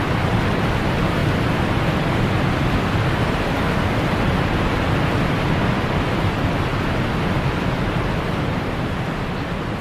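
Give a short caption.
Steady rush of water pouring over a low-head dam spillway.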